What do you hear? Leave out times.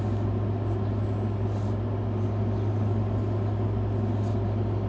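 A steady low hum, with faint light scratches of a mechanical pencil drawing on paper scattered through it.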